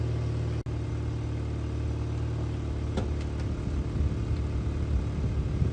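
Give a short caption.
2010 Honda Insight hybrid's 1.3-litre four-cylinder engine starting and running loudly. Its pitch swoops as it catches.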